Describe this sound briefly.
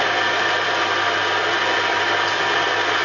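Metal lathe running steadily while a carbide tool turns a steel drill chuck arbour; a constant machine hum and whine with the cutting noise on top.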